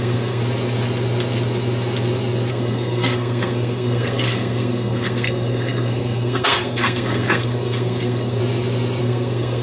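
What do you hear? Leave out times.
A knife slicing banana into chunks, its blade clicking and tapping against the tray while the pieces are set down, scattered sharp taps over a steady low hum.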